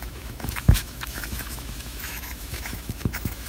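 A puppy softly mouthing and nibbling a person's finger: faint scattered clicks and rustles, with one dull thump about half a second in.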